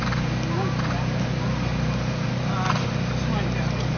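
Horse trotting on grass, its soft hoofbeats heard over a steady low outdoor hum.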